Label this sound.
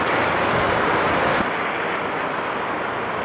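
wind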